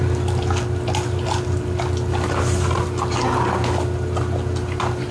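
Dog chewing a food reward: faint irregular clicks and soft smacking mouth sounds over a low, steady hum.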